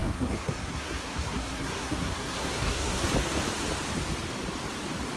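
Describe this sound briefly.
Small Lake Erie waves breaking and washing up a sandy shore.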